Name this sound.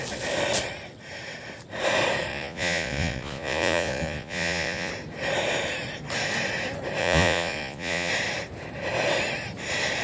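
breathing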